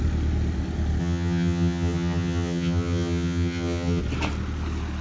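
The engine of a 1950 Ford tractor running steadily.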